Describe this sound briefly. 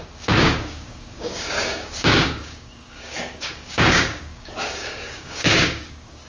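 Weighted D-ball (dead ball) slammed onto a rubber gym floor, again and again at an even pace.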